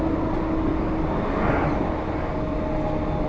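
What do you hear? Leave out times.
Electric commuter train running on the move, heard near the gangway plates.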